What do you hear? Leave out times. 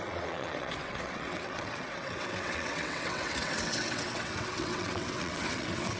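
Model railway trains running on the layout: a steady whirr of small electric motors and wheels rolling on the rails, with scattered light clicks.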